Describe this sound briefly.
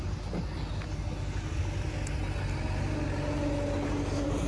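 A heavy vehicle's diesel engine idling steadily.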